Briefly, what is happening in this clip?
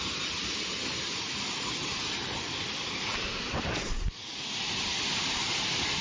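Waterfall heard from inside the falls, the water pouring and splashing right onto the phone: a dense steady hiss of spray.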